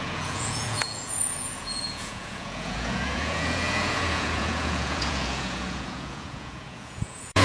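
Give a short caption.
Side-loading garbage truck at work: its diesel engine revs up and back down several times as the hydraulic arm lifts and tips a wheelie bin, with knocks and clanks from the arm and bin.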